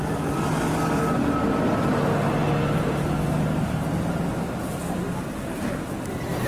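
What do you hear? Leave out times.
Street traffic.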